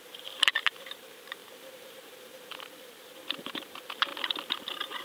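Underwater sound picked up by a camera on a fishing line: a few sharp clicks, then a thick run of clicks and rattles from about three and a half seconds in, over a steady faint hum.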